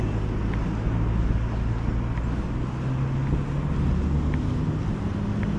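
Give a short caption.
Street traffic.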